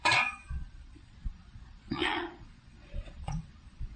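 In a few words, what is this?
steamer lid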